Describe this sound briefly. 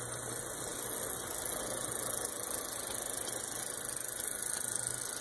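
HO scale model trains running on the layout's track: the steady whir of the locomotive motors with the rattle of wheels on the rails.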